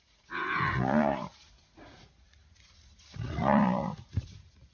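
A lion roaring twice, each call about a second long and rising then falling in pitch, about three seconds apart.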